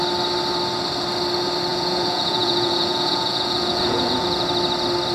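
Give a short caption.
JR Kyushu 415 series 100-subseries steel-bodied electric multiple unit moving off slowly, a steady hum with two held tones. Over it runs a constant high chirring of night insects.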